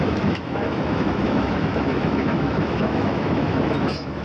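Cat 352F XE crawler excavator travelling on its steel tracks: the Cat C13 ACERT diesel engine running while the track chains clatter steadily over the rubble.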